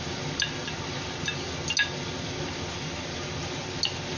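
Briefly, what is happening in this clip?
A pan of beef and carrots sizzling steadily on the stove, with a few sharp clicks as kitchen scissors snip through fried flounder on a plate.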